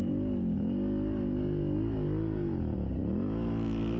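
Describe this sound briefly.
Modded Can-Am Renegade ATV with a big-bore 1020 kit and HMF exhaust.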